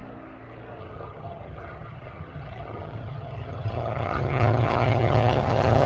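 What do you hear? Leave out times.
Single-engine aerobatic propeller plane running at display power.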